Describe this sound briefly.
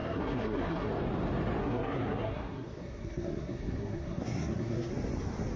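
Wind buffeting an action camera's microphone, with surf breaking on the beach.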